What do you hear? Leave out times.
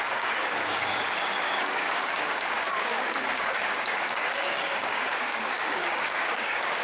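Concert audience applauding steadily, with voices calling out here and there in the crowd.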